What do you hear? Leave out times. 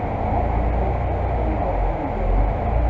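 Volvo Super Olympian 12 m double-decker bus's diesel engine and running gear, heard from inside the bus as it pulls away and drives along the road.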